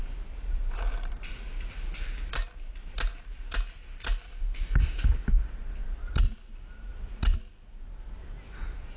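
Paintball marker firing eight single shots, sharp cracks about half a second to a second apart, with a longer gap before the last two.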